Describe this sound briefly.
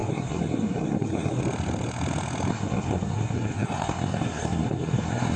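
Deutz-Fahr 3035E tractor's diesel engine running steadily under load as it pulls a nine-tine cultivator through dry soil.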